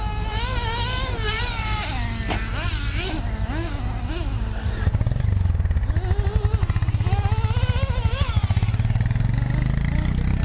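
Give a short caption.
Electric motors of radio-controlled trucks whining, the pitch swooping up and down over and over as the throttle is worked. A steady low rumble runs underneath.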